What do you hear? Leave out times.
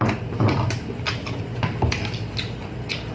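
Close-up eating sounds from chicken feet adobo eaten by hand: irregular wet mouth smacks and clicks from chewing and sucking the feet.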